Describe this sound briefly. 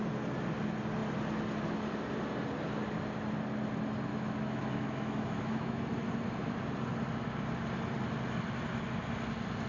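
Diesel engine of a cabover rigid truck running steadily as it drives slowly past.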